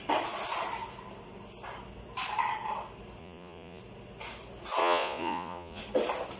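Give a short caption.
Irregular swishing strokes of a mop pushed back and forth across a hard floor, in short bursts with brief pauses between them.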